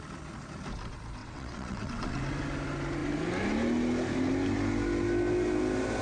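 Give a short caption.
Boat outboard motor throttling up from idle.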